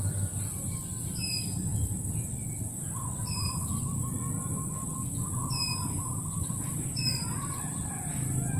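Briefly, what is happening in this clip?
Several birds calling.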